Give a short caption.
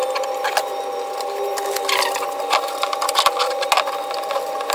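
Folded tissue paper damp with glass cleaner rubbing and scraping inside an old BMW headlight, against the chrome reflector and the glass, giving a run of scratchy crackles and sharp clicks over a faint steady tone.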